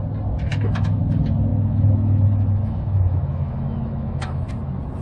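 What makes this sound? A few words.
engine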